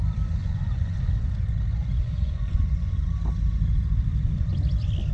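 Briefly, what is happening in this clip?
Wind buffeting the microphone as a steady low rumble.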